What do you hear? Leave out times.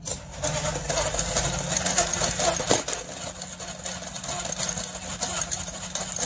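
Battery-powered Choken-Bako dog coin bank's small motor and plastic gears whirring as the mechanical dog bows its head into its bowl to eat a coin.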